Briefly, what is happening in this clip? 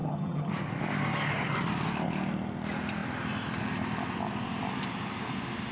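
Motorcycle engine running.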